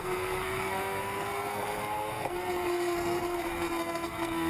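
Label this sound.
motorcycle engine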